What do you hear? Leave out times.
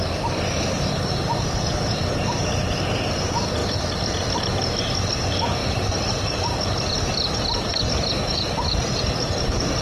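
Forest ambience of insects and other small calling animals: a steady high-pitched insect drone.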